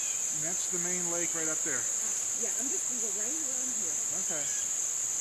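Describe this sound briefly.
A steady high-pitched insect chorus buzzes without a break.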